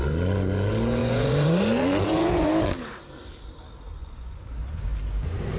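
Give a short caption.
Cars, Volkswagen Golfs among them, accelerating hard one after another, each engine revving up and cutting off sharply at the top.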